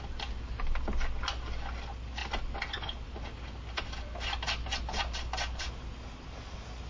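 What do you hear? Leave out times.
Small metal clicks and taps of screws, an Allen key and fittings being handled and turned on an aluminum radiator shroud as Allen-head screws are threaded into rubber grommets.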